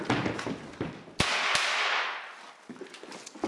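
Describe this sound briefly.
A cheap eight-shot toy cap-gun revolver styled on a Colt Detective Special fires paper caps. About eight sharp cracks come at uneven intervals, the louder ones trailing off in a ringing hiss, with smaller knocks and rattles in between.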